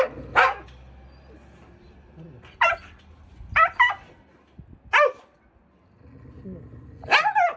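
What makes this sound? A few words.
dog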